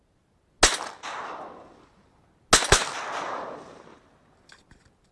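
Shotgun shots at ducks over a lake: one shot about half a second in, then two more in quick succession a couple of seconds later. Each shot leaves a long fading echo.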